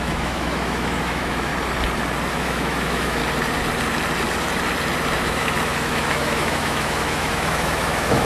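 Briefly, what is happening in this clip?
Steady splashing hiss of fountain water jets arcing into a river and spattering on its surface, with a low steady hum underneath.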